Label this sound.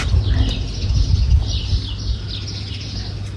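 bird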